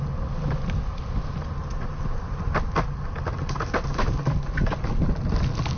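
Longboard wheels rolling on a concrete path: a steady low rumble, with a run of sharp clicks between about three and five seconds in as the wheels cross the joints between the slabs.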